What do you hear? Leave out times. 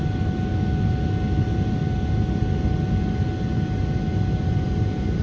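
A Boeing 777-300ER's General Electric GE90-115B turbofan at climb power, heard inside the cabin: a loud, steady roar with a constant thin whine on top.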